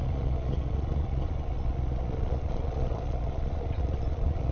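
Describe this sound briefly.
Motorcycle running steadily as it is ridden, heard from the rider's seat as a continuous low rumble.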